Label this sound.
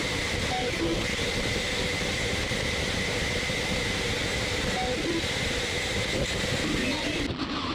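noise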